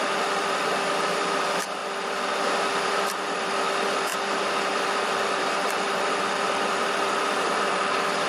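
Steady background hum with a few faint tones running through it, broken by a few faint short clicks.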